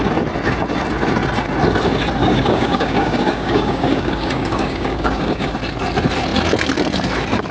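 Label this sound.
vehicle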